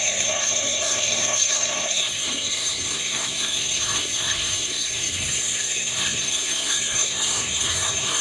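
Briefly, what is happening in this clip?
High-speed dental handpiece (air turbine) with a diamond bur whining steadily as it grinds the chewing surface of a plastic typodont molar during occlusal reduction.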